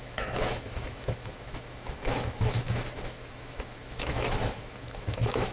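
Computer mouse clicks and a few keyboard key presses, short irregular clicks a second or so apart, over a faint steady low hum.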